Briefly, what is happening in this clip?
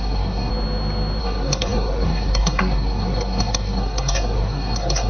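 Computer mouse buttons and keyboard keys clicking while working in Blender.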